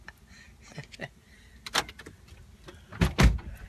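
A car door shutting with one heavy thump a little over three seconds in, heard from inside the car's cabin, after a few faint clicks and brief quiet voice sounds.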